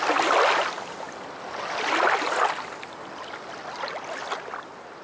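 Water washing in slow swells, about one every two seconds, the first two the loudest.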